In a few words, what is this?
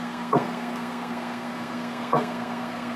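CNC mill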